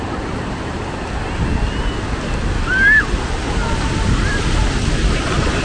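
Steady low rumble of wind buffeting the microphone outdoors, with a brief high chirp about three seconds in.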